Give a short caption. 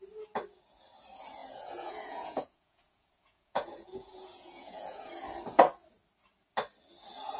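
A steel cleaver blade scraping in long strokes along a fine-grit composite oil stone while its edge is honed.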